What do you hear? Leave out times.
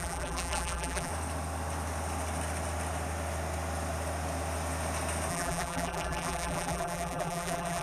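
Self-propelled grape harvester and a Kubota M8200 diesel tractor running steadily as they work a vineyard row, the harvester shaking grapes off the vines; the engine sound grows gradually louder as the machines draw closer.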